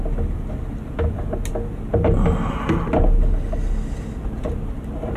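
Handling noise from wires being pushed and pulled through a plastic model kit's hull: irregular small clicks, taps and rustles, busiest a little past halfway.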